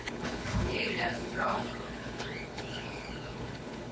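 A low thump about a second in as the camera is handled, followed by a faint high voice.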